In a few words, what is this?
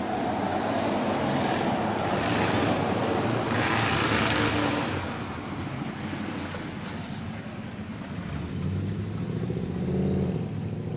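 vehicle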